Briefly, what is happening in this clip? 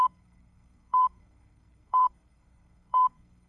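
Broadcast countdown leader beeps.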